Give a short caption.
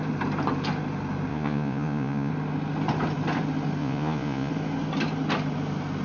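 JCB backhoe loader's diesel engine running steadily at a constant pitch while the backhoe digs, with a few short knocks from the bucket working the soil.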